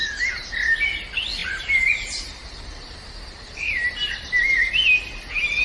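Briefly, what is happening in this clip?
Birds calling and singing faintly: many short, quick chirps and warbles, one after another, over a faint steady hiss.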